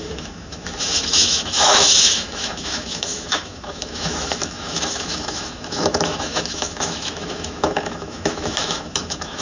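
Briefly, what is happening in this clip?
Sheets of origami paper being folded and creased by hand: faint scattered crisp rustles, scrapes and taps, with a few longer high swishes of paper sliding.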